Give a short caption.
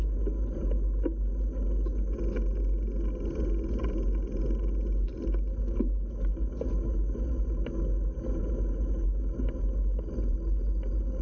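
Wind buffeting the microphone of a camera on a moving B'Twin Riverside 900 hybrid bicycle, over the steady rumble of its 700x38c tyres rolling on a paved path, with a few faint clicks.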